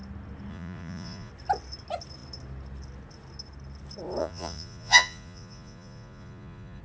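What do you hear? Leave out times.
Yorkshire terrier puppy giving short, sharp yips, about six in all.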